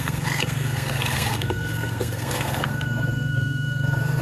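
Small brushed 180-size electric motor and stock gearbox of a WPL C54 RC crawler running, a steady low hum with scattered clicks. A thin steady whine joins it from about two seconds in until near the end.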